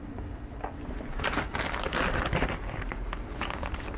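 Packaging crinkling and rustling as items are handled in a box, starting about a second in as a run of uneven crackles.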